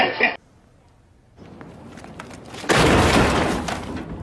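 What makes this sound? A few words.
laughter, crash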